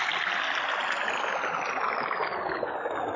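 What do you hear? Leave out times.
Shallow stream water running and splashing over rocks, a steady rushing noise.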